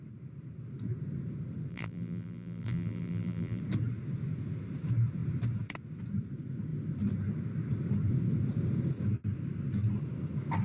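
Steady low background rumble with a dozen or more scattered sharp clicks, mouse clicks from a computer being operated.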